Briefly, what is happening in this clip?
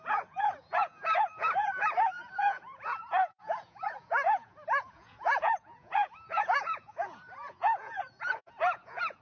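A team of Alaskan husky sled dogs barking, yelping and yipping almost without pause, harnessed and eager to run as they wait to be released at a race start.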